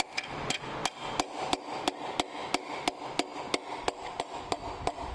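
Mallet knocking steadily, about three sharp blows a second, driving a piston and connecting rod out of a cylinder bore of a Ford Coyote V8 block.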